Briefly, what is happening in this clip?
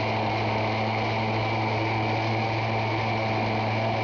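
Cone screw log splitter running steadily with a machine hum.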